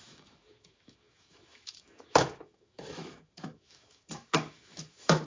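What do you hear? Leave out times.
LEGO plastic parts and rubber-tyred wheels being handled and set down on a wooden tabletop.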